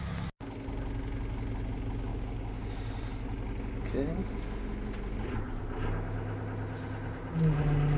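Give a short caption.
Komatsu WB-150AWS backhoe's diesel engine running steadily.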